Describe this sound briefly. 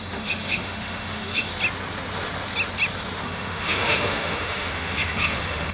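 Young sooty-headed bulbuls calling.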